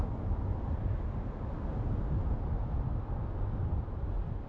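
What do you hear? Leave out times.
A car driving along a road: steady low rumble of engine and tyres.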